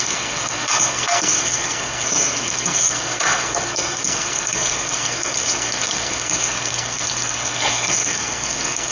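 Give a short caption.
Sliced onions and green peppers sizzling in oil in a stainless steel pan, a steady frying hiss.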